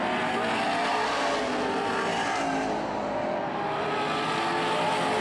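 Pack of pro stock race cars at racing speed, their engine notes overlapping and rising and falling as they go by.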